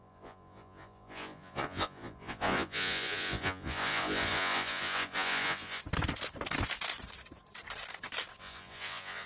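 Kitchen handling noises: scattered clicks and knocks, a rustling hiss lasting about two seconds from about two and a half seconds in, two heavy thumps around five and a half to six and a half seconds in, then light crinkling and ticking.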